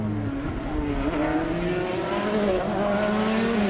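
Rally car engine revving hard, its pitch climbing and dropping several times through gear changes and lifts as the car comes on, with a hiss that grows louder near the end.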